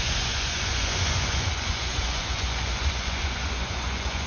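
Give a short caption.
Burger patties and their juices sizzling on a hot smoker grate.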